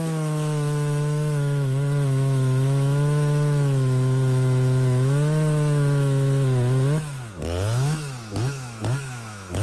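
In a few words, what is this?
chainsaw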